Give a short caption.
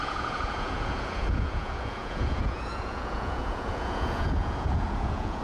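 Emergency vehicle siren sounding in traffic. It opens with a rising wail.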